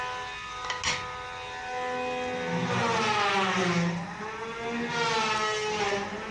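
A motor engine runs in the background, its pitch falling and rising twice, over a steady electrical hum. There is a single sharp click about a second in.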